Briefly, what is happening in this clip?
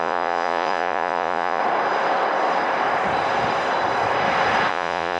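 EA-18G Growler's twin GE F414 turbofans running as the jet taxis: a steady rush of jet noise with a high whine on top, slowly growing louder.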